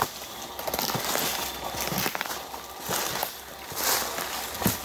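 Footsteps crunching through leaves and brushy undergrowth, in irregular steps with scattered crackles.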